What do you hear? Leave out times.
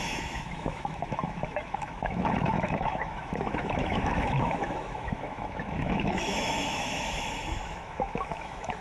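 Scuba diver breathing through a regulator, heard underwater.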